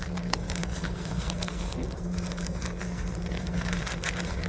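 Newspaper being folded and tucked by hand, crinkling and rustling in many short crackles, over a steady low hum.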